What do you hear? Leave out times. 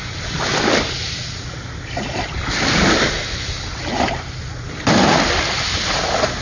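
Small waves washing in shallow sea water.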